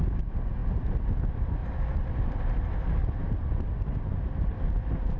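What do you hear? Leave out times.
Car driving along a snow-covered road: a steady low rumble of engine, tyres and wind noise.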